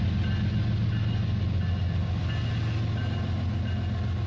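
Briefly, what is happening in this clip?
Remote-control toy train's electric motor and wheels running on plastic track, a steady low hum that fades as the train moves away.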